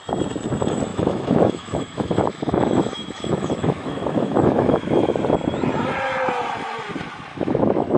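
Radio-controlled speedboat running at speed: a thin, high motor whine that wavers in pitch and cuts out about five and a half seconds in, over choppy rushing noise from the hull and spray.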